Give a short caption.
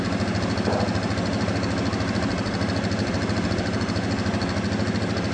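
2017 Yamaha Kodiak 700's single-cylinder engine idling steadily.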